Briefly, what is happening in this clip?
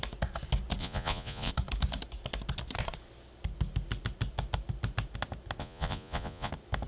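Laptop keys and trackpads of the Razer Blade 15 Advanced and ASUS ROG Zephyrus G15 being typed on and clicked in turn. Stretches of fast, dense key clatter alternate with sparser, slower clicking.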